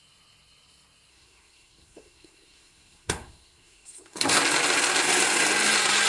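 A sharp click as the lid goes onto the steel jar of an electric mixer grinder. About four seconds in, the grinder starts and runs loud and steady, grinding coconut pieces and poppy seeds into a paste.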